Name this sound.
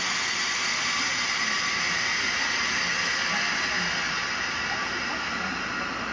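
train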